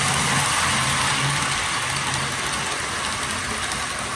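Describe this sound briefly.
Model freight train running along its track: a steady rattle and rumble of the cars rolling over the rails.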